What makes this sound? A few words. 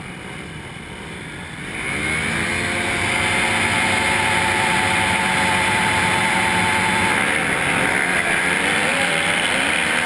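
motorcycle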